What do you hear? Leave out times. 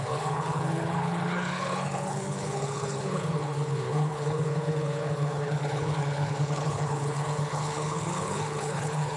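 Formula 3 race cars' 3.4-litre V6 engines idling, with the throttle blipped again and again so the pitch sweeps up and falls back, several times over.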